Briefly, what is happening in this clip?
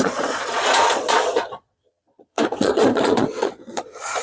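Plastic water tanks being pulled out of two small dehumidifiers and handled, with scraping, rubbing and clattering in three long bursts broken by two short pauses.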